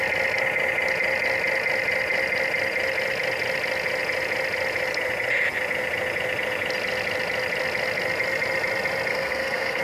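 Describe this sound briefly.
Radio-controlled Scania model tractor-trailer running: a steady, even-pitched mechanical hum with a fine rapid pulse, like an idling engine. A few short clicks break in at intervals.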